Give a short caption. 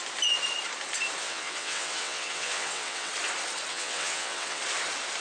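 Empty freight grain hopper cars rolling past close by: a steady rush of steel wheels on rail, with scattered clicks and a few brief high wheel squeals.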